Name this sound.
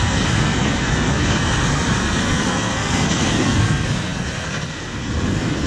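jet engine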